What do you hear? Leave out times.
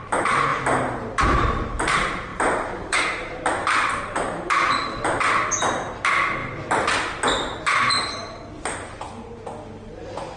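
Table tennis rallies.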